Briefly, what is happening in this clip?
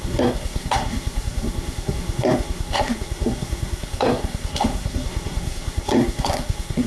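Bench spot welder zapping a metal strip onto 18650 lithium cells through its handheld pens.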